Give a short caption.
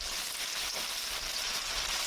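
Hot oil sizzling in a wok as shredded banana blossom deep-fries, with a few light clicks of a wire skimmer against the pan.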